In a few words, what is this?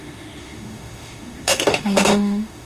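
clicks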